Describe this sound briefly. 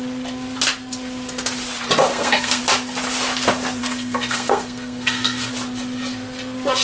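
Aluminium roof-rack bars clinking and knocking against each other as they are handled and laid down, with plastic and foam wrapping rustling as it is pulled off. A steady low hum runs underneath.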